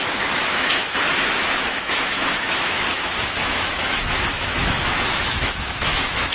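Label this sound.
rain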